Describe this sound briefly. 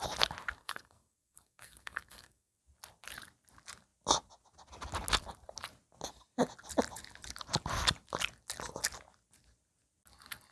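Small dog (a Maltese) chewing and crunching food, with bursts of wet chewing and bites broken by short pauses.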